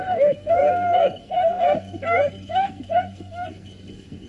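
Beagles baying while running a rabbit, a quick string of overlapping bays from more than one hound that thins out after about three seconds, with one last bay near the end. The baying is the sign that the pack is on the rabbit's scent.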